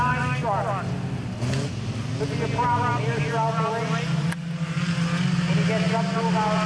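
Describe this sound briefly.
Engines of several compact pickup race trucks running on a dirt track, a steady low engine drone with revs rising and falling, while people talk nearby.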